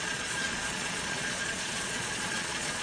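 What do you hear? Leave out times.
Automatic metal band saw cutting a solid round steel bar with coolant flowing.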